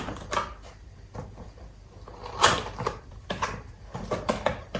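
Cardboard box rustling and scraping as a heart-shaped cast-iron skillet is worked out of it by its handle: scattered light knocks and rubs, the loudest right at the start and about two and a half seconds in.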